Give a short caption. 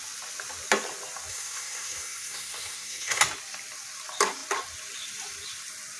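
Batter-coated banana fritters deep-frying in hot oil with a steady sizzle.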